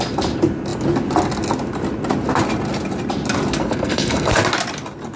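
A 1962 Munro table hockey game being played: the metal player rods rattle and click as they are pushed, pulled and turned, with scattered sharp knocks from the players and puck and a louder cluster of knocks about four and a half seconds in.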